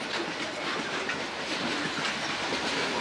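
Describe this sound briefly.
CSX freight train headed by General Electric C40-8 diesel locomotives.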